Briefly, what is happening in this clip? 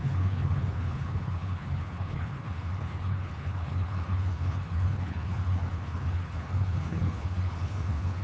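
Steady low rumble of a car driving at an even pace, heard from inside the cabin.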